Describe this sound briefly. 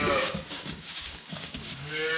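Cattle mooing.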